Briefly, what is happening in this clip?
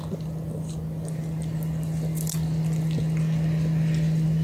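Boston terrier chewing a stick.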